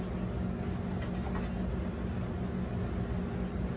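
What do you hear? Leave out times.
Steady low hum of commercial kitchen equipment over a hot dosa griddle, with a few sharp clicks of a metal utensil against the griddle.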